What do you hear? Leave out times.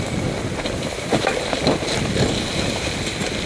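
Mountain bike rolling down a dry forest singletrack: knobby tyres crunching over dirt and dead leaves, with rattles and clicks from the bike over bumps.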